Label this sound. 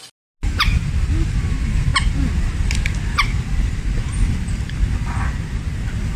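toucan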